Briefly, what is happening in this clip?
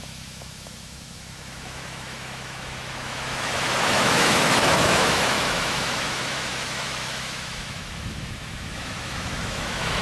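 Small waves washing onto a beach, each one swelling up and falling away, about five in all.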